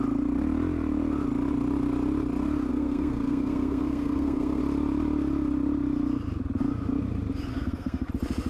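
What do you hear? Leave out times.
Single-cylinder four-stroke dirt bike engine running at steady revs.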